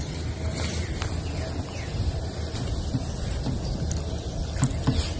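Puppies scuffling on a board laid over a tyre: a few faint knocks, clearest near the end, over a steady low outdoor rumble.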